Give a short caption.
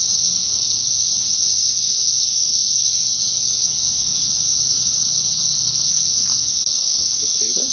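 Loud chorus of Brood X periodical cicadas: a steady, high-pitched drone without a break.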